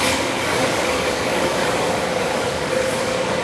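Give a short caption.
Running noise heard inside a Tobu 9000 series electric train car in a subway tunnel: wheel and rail noise with a steady motor whine.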